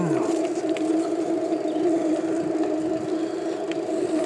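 Mountain bike riding along a dirt driveway, heard through a handlebar-mounted phone in a waterproof case: a steady droning hum over tyre and rattle noise with small ticks, and a short falling whine right at the start.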